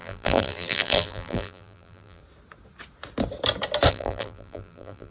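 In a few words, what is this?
paper trimmer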